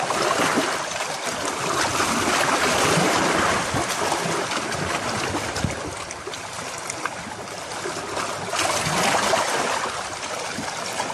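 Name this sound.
sea waves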